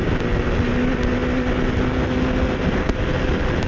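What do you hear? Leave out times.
BMW S1000RR inline-four engine heard from on board at highway speed, with a steady drone under constant wind rush.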